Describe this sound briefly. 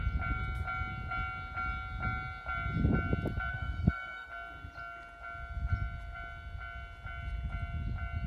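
Japanese level-crossing warning bell ringing steadily over an irregular low rumble.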